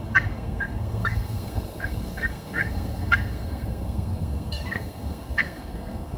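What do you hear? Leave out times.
Zebrawood pot-style friction turkey call with bronze, glass and aluminum striking surfaces, played by hand: about a dozen short, separate yelps and clucks at uneven spacing.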